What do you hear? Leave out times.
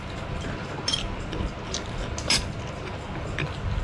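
Metal spoons clinking sharply against ceramic plates and a steel bowl during a meal.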